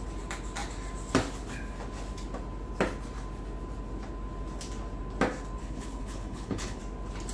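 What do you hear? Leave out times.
A knife trimming the edge of a pie crust, clicking sharply against the pie tin and cutting board: a scatter of light clicks, four of them clearer, over a faint steady hum.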